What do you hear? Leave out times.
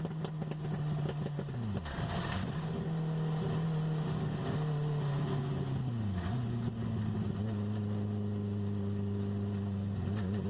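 Legends race car's Yamaha four-cylinder motorcycle engine, heard from inside the cockpit while racing on a dirt oval.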